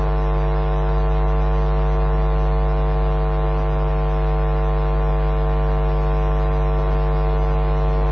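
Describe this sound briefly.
Steady, faint electrical mains hum with a stack of even overtones, unchanging throughout; no other sound.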